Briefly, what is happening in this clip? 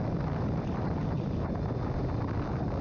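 Steady wind rush over the microphone of a sport motorcycle riding along a highway, with the bike's engine and tyre noise underneath.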